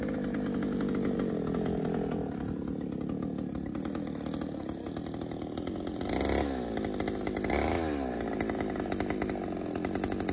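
82cc two-stroke earth auger engine running continuously, its pitch shifting under load, with two short sharp revs about six and seven and a half seconds in.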